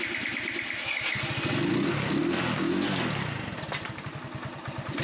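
A small motorbike's electric starter cranks on a jump starter pack, with a whine, for about a second and a half. Then the engine catches, revs briefly and settles into running on choke.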